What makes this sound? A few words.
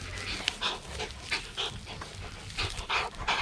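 dog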